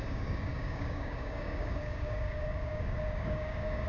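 Wind rushing over the microphone while riding a bicycle downhill, a loud steady rumble, with a steady hum that slowly rises in pitch.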